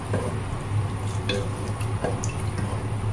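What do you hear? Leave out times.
Coconut milk heating in a pot with pork belly and being stirred with a wooden spatula: scattered small wet pops and light knocks over a steady low hum.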